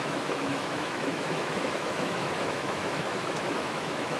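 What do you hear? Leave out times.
Shallow stream rushing steadily over rocks.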